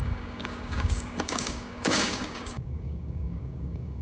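Hotebike 48-volt lithium e-bike battery being seated onto its frame mount: light plastic clicks and rattles, then one sharp snap about two seconds in as it latches into place.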